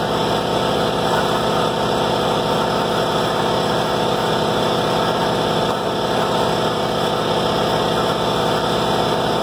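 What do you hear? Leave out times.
Air compressor running steadily, feeding the spray gun's air hose.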